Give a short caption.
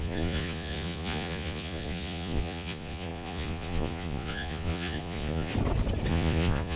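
Wind buffeting the microphone.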